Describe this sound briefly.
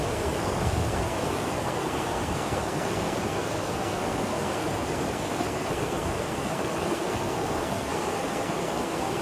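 Fast river rushing steadily over rocks and through small rapids.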